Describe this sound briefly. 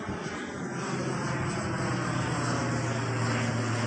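ATR 72's two turboprop engines and propellers drone as the airliner climbs out overhead after takeoff.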